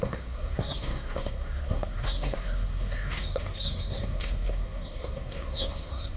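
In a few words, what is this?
stream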